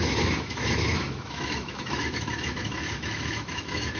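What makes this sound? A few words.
truck engine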